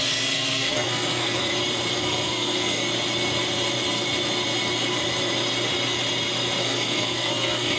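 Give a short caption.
Metal lathe running while its cutting tool turns down a brake rotor: a steady machine whine made of several held tones.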